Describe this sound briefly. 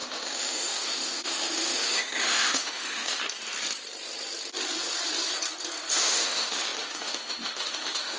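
Chains of dominoes toppling one after another, a fast, continuous clatter of small clicks.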